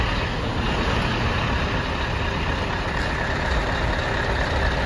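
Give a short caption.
Heavy-haul truck running steadily as it pulls a multi-axle trailer carrying a train car.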